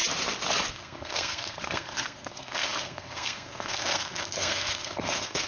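Footsteps through dry leaves and garden vegetation, with a series of soft, irregular crunches and rustles.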